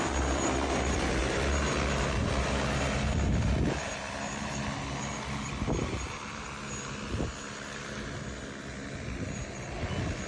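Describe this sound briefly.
DJI agricultural spraying drone hovering low, its rotors giving a loud, steady multi-toned drone.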